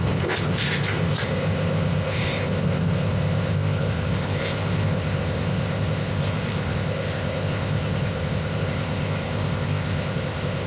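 Steady low mechanical hum, with a few light clicks about half a second to a second in as small parts are handled on the bench.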